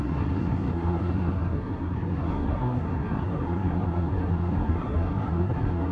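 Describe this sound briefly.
Steady cabin noise of an Airbus A321 airliner in flight.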